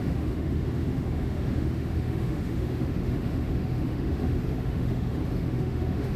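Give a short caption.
Semi truck's diesel engine and tyres, a steady low drone heard inside the cab while cruising at highway speed.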